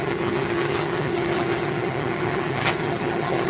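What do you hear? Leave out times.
Steady cabin hum of an Airbus A330-243's Rolls-Royce Trent engines at idle, heard from a window seat at the wing, before the take-off roll, with no rise in pitch. A few faint clicks sound now and then.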